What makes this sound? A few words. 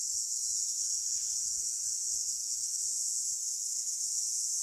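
cicada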